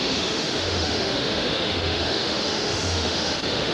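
Whitewater rapids in a concrete channel, rushing steadily.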